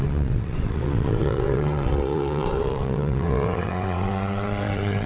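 A car engine running as the car drives off, its pitch climbing gently for a few seconds and then levelling off before fading, over a steady low rumble.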